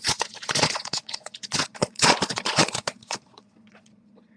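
Foil wrapper of a trading card pack being torn open and crinkled: a dense run of sharp crackles that stops about three and a half seconds in.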